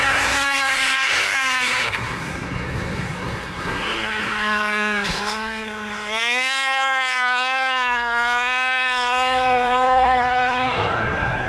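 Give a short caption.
Snowmobile engines revving and easing off again and again, the pitch climbing and dropping as the sleds carve through snow.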